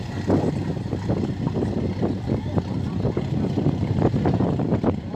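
SNSM all-weather lifeboat SNS 097's diesel engines running steadily as it passes close by under way, a continuous low rumble mixed with the wash of its wake.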